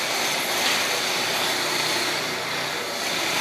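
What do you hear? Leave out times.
Wood lathe running while a lathe duplicator's cutter shaves a spinning wood baluster blank: a steady motor hum under a continuous cutting hiss.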